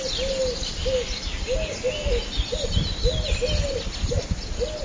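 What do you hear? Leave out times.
Outdoor birdsong: small birds chirping and twittering.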